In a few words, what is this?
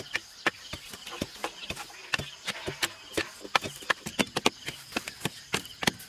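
tamping stick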